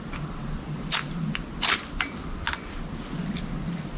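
A few small sharp clicks from handling a magnesium fire starter and its steel striker, two louder ones less than a second apart followed by a few fainter ticks.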